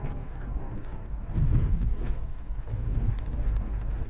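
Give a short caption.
Steady low rumble of a highway coach's diesel engine and tyre noise, heard from inside the passenger cabin while driving through town.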